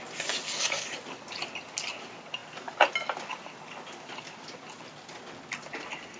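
Close-miked biting and chewing of a crispy pan-fried mung bean and potato pancake (nokdu-jeon). There are scattered crunchy crackles and clicks, busiest in the first half, with the loudest crunch about two and a half seconds in.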